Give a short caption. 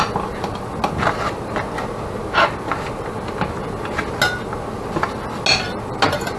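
Metal spatula clinking and scraping against plates as an omelette is cut and lifted from one plate to another: scattered taps.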